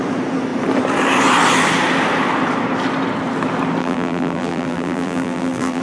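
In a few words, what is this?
ice skates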